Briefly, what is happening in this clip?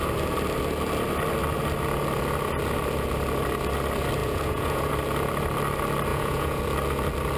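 ATV engine running under way.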